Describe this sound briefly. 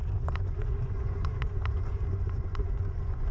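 Wind rushing over the camera microphone, with tyre rumble, while riding a mountain bike at speed.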